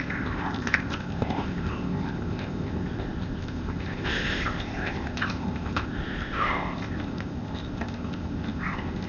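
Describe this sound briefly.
A dog chewing a sticky mouthful of toffee, its jaws working with scattered wet smacks and clicks.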